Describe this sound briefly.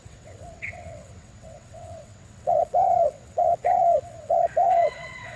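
Spotted dove (terkukur) calling.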